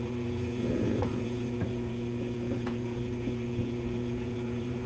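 Steady electrical mains hum, with a few faint clicks or taps, the clearest about a second in.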